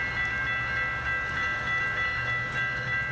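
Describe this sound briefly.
Railroad crossing bells ringing steadily.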